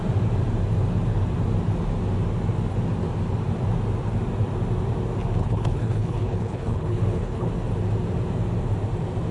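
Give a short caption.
Steady low rumble of a car driving through a road tunnel, heard from inside the cabin: engine and tyre noise on the roadway.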